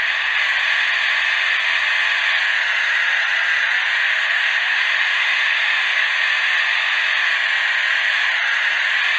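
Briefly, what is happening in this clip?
Stock electric motor and gearbox of a 1:32 Orlandoo Hunter RC crawler whining steadily as it drives. The pitch dips briefly a couple of times.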